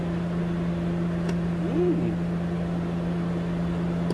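Steady low mechanical hum from background machinery, with a brief rise-and-fall sound about two seconds in and a couple of faint light clicks.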